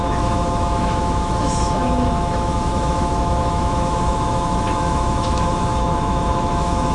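Yokohama Municipal Subway 3000A train car: a steady electrical hum of several fixed tones over a low, even rumble, with no rise or fall in pitch.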